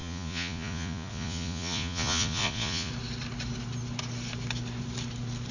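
Sticker sheet being handled and flexed: paper rustling, with a few short scratches and clicks as fingers pick at the edge of a banner sticker. A steady low hum lies under it.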